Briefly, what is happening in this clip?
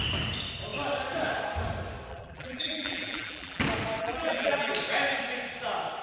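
A basketball dribbled and bouncing on a hardwood gym floor, short sharp knocks throughout, mixed with players' voices calling out, echoing in a large hall.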